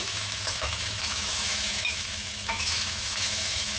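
Fried rice sizzling in a wok while a metal spatula stirs and turns it, scraping the wok sharply several times over a steady hiss of frying.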